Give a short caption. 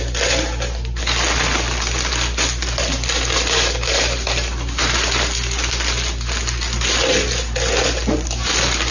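Plastic bag and sweet wrappers crinkling and rustling as wrapped sweets are handled and dropped into tin cans, with irregular small clicks and taps, over a steady low hum.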